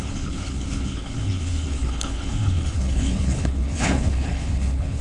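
Tanker ship's diesel engine running: a steady low rumble with a low hum.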